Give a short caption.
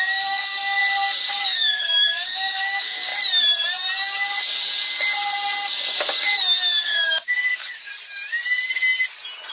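Handheld trim router running and cutting into a wooden panel: a high motor whine over a loud hiss of cutting.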